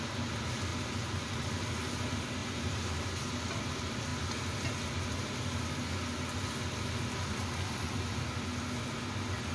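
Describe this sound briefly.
Egg and chopped long beans frying in oil in a nonstick wok, sizzling steadily, over a constant low hum.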